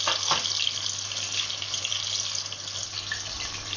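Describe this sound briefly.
Eggplant slices deep-frying in a pot of hot oil: a steady sizzle that swells and eases, with a few light clicks and a low steady hum underneath.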